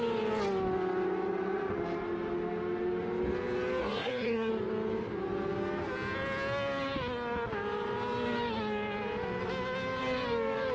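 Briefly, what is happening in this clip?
Racing motorcycle engines revving, their pitch climbing and dropping back again and again as they accelerate and shift through gears around the circuit.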